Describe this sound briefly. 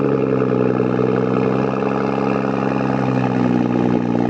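BMW 135i's N55 turbocharged straight-six cold-starting through the stock exhaust: it catches, flares up in revs and settles into a steady idle.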